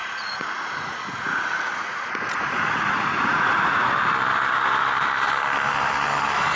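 Air Tractor AT-802A's Pratt & Whitney PT6 turboprop engine running as the plane taxis, a steady whine that grows louder about halfway through.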